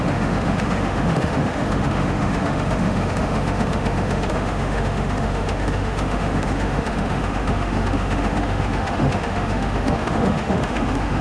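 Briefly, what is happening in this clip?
Engine of a Caterpillar D8 crawler bulldozer running steadily, during a start from its pony starting engine.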